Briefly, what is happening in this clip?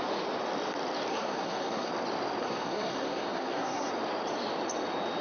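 Steady outdoor ambience: a continuous high-pitched insect drone over an even background hiss, with many short high chirps scattered through it and a few faint clicks.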